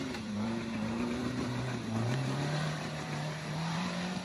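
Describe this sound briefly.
Modified off-road 4x4's engine revving hard in uneven surges under load as it climbs out of a muddy pit.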